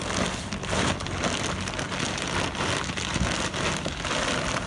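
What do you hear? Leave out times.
Plastic potting-mix bag crinkling and rustling as it is handled and emptied into a wheelbarrow, with the mix spilling out; irregular crackles throughout and one sharper, louder crackle a little before the midpoint.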